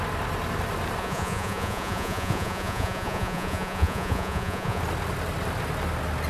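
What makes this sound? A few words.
bulldozer engine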